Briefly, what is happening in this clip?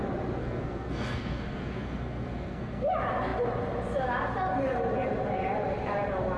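Figure skate blades scraping and carving on rink ice during a single flip jump attempt.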